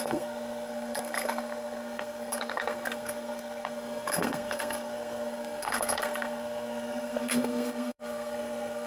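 A metal fork clinking and scraping against small drinking glasses while it mashes and stirs leaves, in short irregular clinks with a bright ring. A steady low hum runs underneath.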